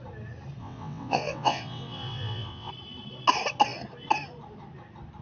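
A child's dry cough from a cold: two coughs about a second in, then three more in quick succession around three and a half seconds in.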